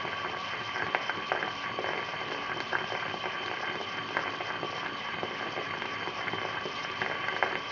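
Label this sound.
moka pot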